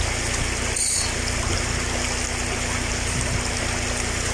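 Rainwater flooding a street, flowing as a steady watery hiss with a low hum under it; the sound drops out for a moment near the end.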